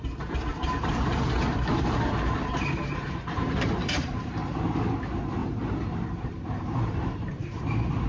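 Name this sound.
traction engine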